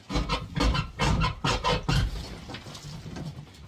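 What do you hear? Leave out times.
A hammer scraping and knocking at rotten wooden wall boards, prying at a nail that will not come out, in irregular rasping strokes.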